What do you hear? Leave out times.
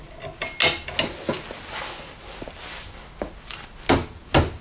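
Scattered sharp metal clicks and clunks from a long wrench heaved against a Supra limited-slip differential on a breakaway test. The re-shimmed clutch packs hold very tight, giving only in jerks.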